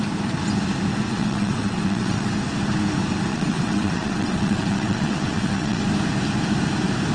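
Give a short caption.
New Holland TX32 combine harvester running steadily under load while cutting spring barley, its engine and threshing machinery giving a constant drone. It grows slightly louder as the machine draws closer.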